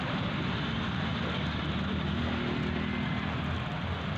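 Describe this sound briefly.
Steady outdoor background noise, a low even rumble and hiss with no distinct calls or impacts.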